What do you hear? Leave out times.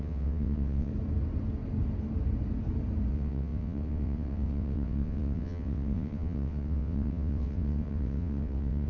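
Cabin noise inside an Airbus A350-900 with its Rolls-Royce Trent XWB engines at taxi idle: a steady low rumble with a constant hum.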